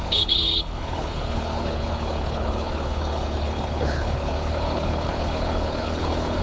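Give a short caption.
Motorcycle engine running steadily under load while climbing a hill road, with wind rumbling on the microphone.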